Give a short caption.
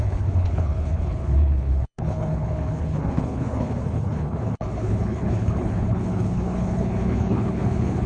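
Bus engine running with road and traffic noise, heard from inside a moving bus as a steady low drone.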